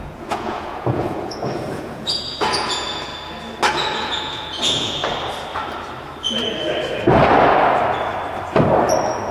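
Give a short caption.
A real tennis rally: irregular hard knocks of the solid ball off rackets, walls and the floor, echoing around the enclosed court, with short high squeaks between the hits.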